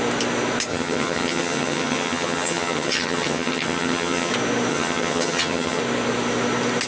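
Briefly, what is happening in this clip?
Steady electric hum of an industrial sewing machine's motor left running idle, with scattered sharp clicks and knocks from handling at the machine.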